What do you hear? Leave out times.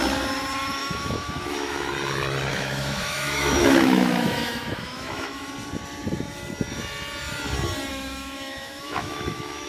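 Align T-Rex 700 RC helicopter's YS 91SRX nitro glow engine, fitted with a Hatori muffler and tuned rich, running in aerobatic flight.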